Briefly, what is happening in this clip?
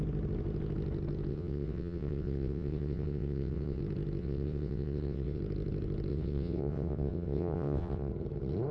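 Benelli TNT 600i's inline-four engine through an IXIL aftermarket exhaust with the dB killer removed, idling steadily.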